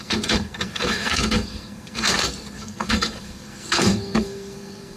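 A VHS cassette being loaded into a General Electric top-loading VCR: a run of plastic clicks and clatters as the tape is set into the raised cassette carriage, then a loud clack about four seconds in as the carriage is pushed down. A steady hum from the machine follows.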